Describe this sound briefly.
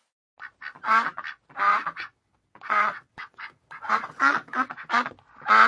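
Ducks quacking.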